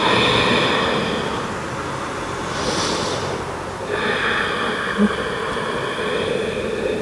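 A woman breathing slowly and deeply: two long breaths out with a shorter, sharper breath in between. There is a brief knock about five seconds in.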